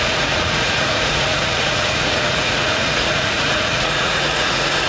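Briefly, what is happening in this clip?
Pneumatic aerosol filling machine for freon cans at work.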